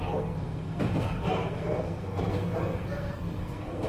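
Running sound inside a 413 series EMU motor car (MoHa 412-7, with MT54 traction motors): a steady low rumble from the motors and the wheels on the rails, with a sharp knock about a second in.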